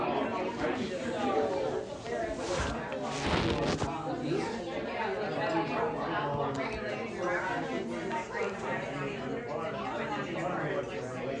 Speech > Conversation / Crowd
redneck breakfast
Morning breakfast at a local diner. Extremely loud and chaotic, dissonant tone.
cacaphony, chatter, crowd, crowded, din, field-recording, loud, noise, people, roar, talking, white, yakking